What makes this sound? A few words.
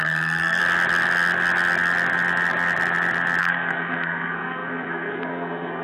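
model engine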